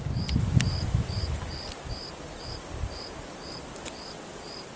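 A cricket chirping steadily, short high chirps about twice a second. In the first second and a half there are low muffled thumps and a few sharp clicks.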